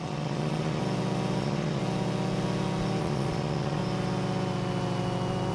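Multirotor drone's electric motors and propellers humming at a steady pitch while it hovers and drifts slowly, the hum taking over from wind rush right at the start.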